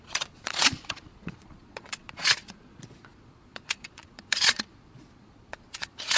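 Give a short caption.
Shotgun shells being pushed one at a time into the tube magazine of a Mossberg 590 A1 pump shotgun.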